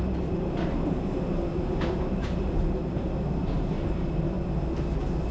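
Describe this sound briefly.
Steady low rumble and hum of airport machinery heard from inside a jet bridge, with scattered footsteps and light knocks from passengers walking through it.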